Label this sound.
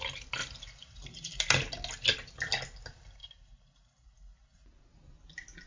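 liquid pouring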